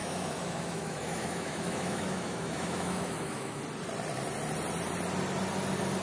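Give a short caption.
Komatsu PC195LC crawler excavator's diesel engine running under working load.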